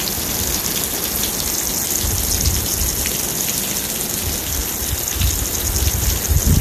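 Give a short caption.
Water spraying onto a garden bed and soil, a steady hiss with low rumbles on the microphone.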